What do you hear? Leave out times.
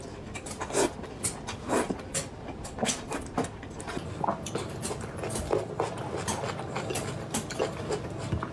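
Close-up eating sounds: noodles and soup slurped and chewed, with chopsticks clicking irregularly against a ceramic bowl.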